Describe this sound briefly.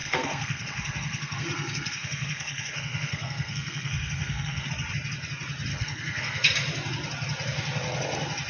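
An engine running steadily at idle.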